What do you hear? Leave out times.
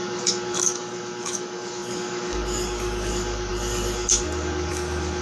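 Crispy fried chicken skin crunching between the teeth in a few sharp crackles.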